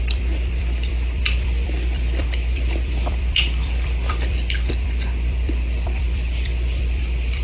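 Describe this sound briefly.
Close-up crunching and chewing of firm unripe green mango slices, with scattered sharp crunches of biting through the flesh. A steady low hum runs underneath.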